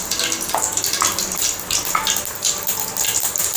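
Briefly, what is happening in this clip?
Mustard seeds spluttering in hot oil in a kadai: irregular small pops and crackles over a soft steady sizzle.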